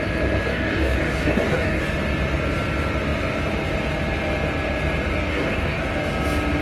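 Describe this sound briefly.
Interior of a ScotRail Class 334 electric multiple unit running between stations: a steady rumble of wheels on rail with a faint traction-motor whine.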